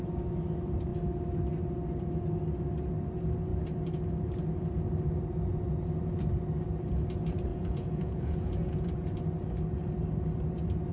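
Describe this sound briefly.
Airliner cabin noise while taxiing: the jet engines' steady low rumble with a few constant humming tones, and a few light knocks and rattles from the cabin.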